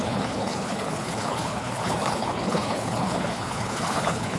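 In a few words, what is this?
harbour ambience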